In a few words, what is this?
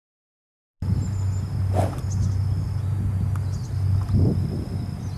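insects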